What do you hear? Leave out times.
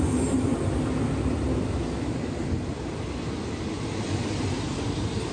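Diesel-hauled local passenger train pulling slowly into a station.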